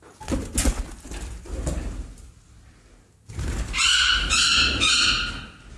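Pet lovebirds: a brief flurry of wing flapping about half a second in, then three loud, shrill calls in quick succession about four seconds in.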